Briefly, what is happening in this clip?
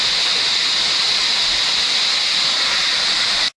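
Waterfall pouring down a rock face into a shallow pool: a steady rush of falling water.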